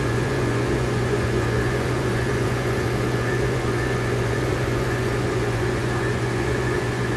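Steady low hum of an aquarium pump running, with a fainter higher whine above it.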